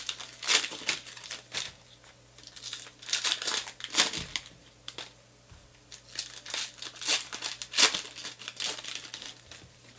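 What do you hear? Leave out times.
Trading-card pack wrappers crinkling and tearing as they are ripped open by hand, in irregular clusters of short crackles, with the cards inside being handled between packs.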